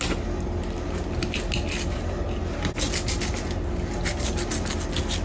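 Fillet knife cutting into a large peacock bass behind the gill, with faint, scattered scratchy clicks as the blade works through the fish, over a steady low hum.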